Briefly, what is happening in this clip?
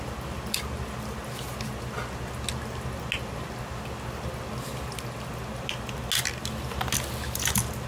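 Hard plastic clicking and snapping as a blade pries open the snap-fit case of a selfie stick's LED light.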